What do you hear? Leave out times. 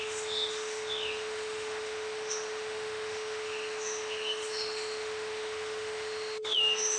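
A steady pure tone held at one pitch, the carrier of an isochronic-tone track, under a recording of wild birds chirping and calling.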